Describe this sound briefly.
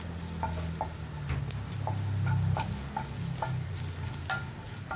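A wooden spatula stirring and scraping sliced onions, green chillies and curry leaves frying in a nonstick pan, making many light taps and clicks against the pan, over a steady low hum.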